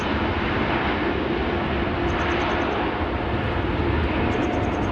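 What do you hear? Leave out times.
Boeing 747 freighter's jet engines at take-off power during the take-off roll: a loud, steady engine noise with a high whine that slowly falls in pitch as the aircraft moves past.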